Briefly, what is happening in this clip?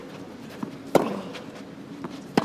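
Tennis ball hit back and forth with rackets in a long baseline rally on a clay court.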